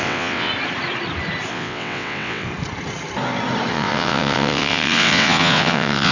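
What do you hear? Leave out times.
Road traffic: cars and motorcycles passing close by one after another, each pass swelling and fading, with engine hum in between.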